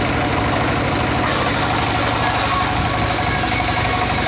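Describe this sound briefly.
Single-cylinder diesel engine running steadily, belt-driving the circular blade of a homemade sawmill.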